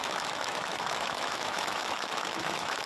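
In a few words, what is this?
applause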